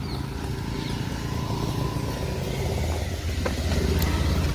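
Small-engined street traffic of motorcycles and auto-rickshaws, with an engine running close by in a steady low rumble that gets louder about three and a half seconds in.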